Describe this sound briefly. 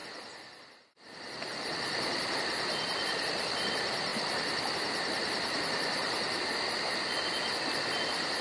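A steady chorus of insects trilling, with rapid even pulsing high up, over a continuous rush of creek water.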